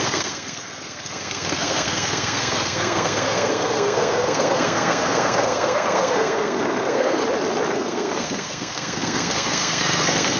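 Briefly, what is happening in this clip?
Motorcycle engine running under a steady rush of wind and road noise while riding over a rough dirt and gravel road.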